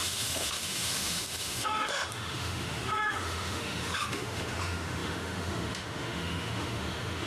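Liver bhuna sizzling in a frying pan as it is stirred with a wooden spoon. The sizzle drops away about one and a half seconds in, leaving a few scrapes and knocks of the spoon against the pan over a low steady rumble.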